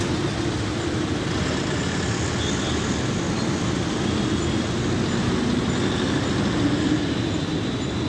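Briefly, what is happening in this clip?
Interior of a moving city bus: steady engine and road rumble.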